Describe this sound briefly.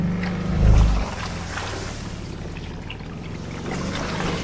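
Can-Am Defender HD10 UTV's V-twin engine running steadily as it drives along a wet, grassy trail.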